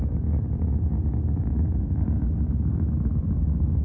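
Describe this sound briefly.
SpaceX Starship prototype's Raptor rocket engines heard from a distance during ascent.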